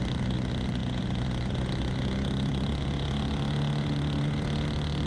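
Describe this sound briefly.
The engine and propeller of a Senior Telemaster RC model plane running at high power in flight, a steady loud drone.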